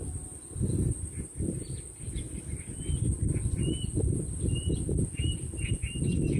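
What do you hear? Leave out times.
Wind buffeting the microphone in uneven low gusts.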